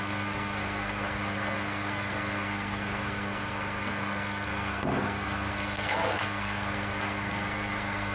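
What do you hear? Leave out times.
Steady electrical mains hum.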